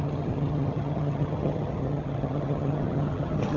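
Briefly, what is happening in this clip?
Airbus A321neo jet airliner rolling out along the runway after landing.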